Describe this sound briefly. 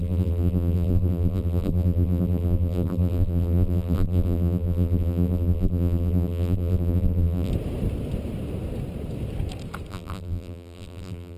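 Cyclocross bike ridden fast over dirt, gravel and grass: steady tyre noise and wind buffeting the camera microphone, with scattered sharp clicks and rattles from the bike.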